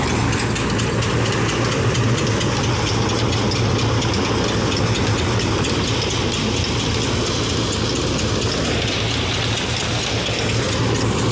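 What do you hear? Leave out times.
Engine-driven groundnut thresher running steadily: a continuous engine drone with a fast, even mechanical beat.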